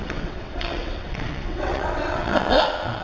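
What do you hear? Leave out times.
Indistinct voices in a large hall, too unclear for words to be made out, with a few knocks and thumps.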